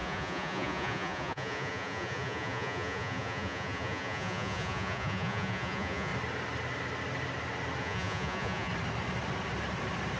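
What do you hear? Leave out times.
Borewell drilling rig running: a loud, steady machine noise with a low rumble and a faint high whine, unchanging throughout.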